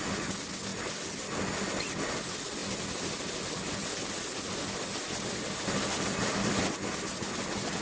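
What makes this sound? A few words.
spray gun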